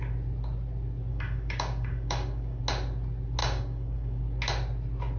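Plastic clicks of a wall-mounted automatic toothpaste dispenser as a toothbrush is pushed up against its push plate again and again, about eight or nine sharp clicks at uneven intervals. The presses are not getting toothpaste out: the dispenser is failing to work.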